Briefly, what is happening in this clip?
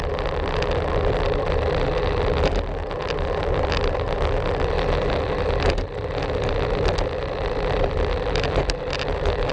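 Steady wind rush and rolling noise from a bicycle in motion, picked up by a GoPro Hero 4 action camera's microphone, with a low rumble and an even hum throughout.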